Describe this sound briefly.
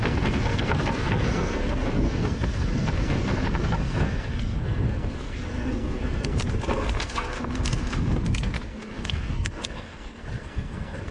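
Mountain bike riding fast down a dirt singletrack: wind rush on the microphone with the bike clattering and rattling over the rough trail.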